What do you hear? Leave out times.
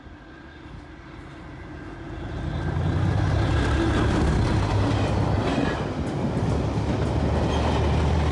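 Colas Rail Class 37 diesel locomotive on a test train passing through a station at speed.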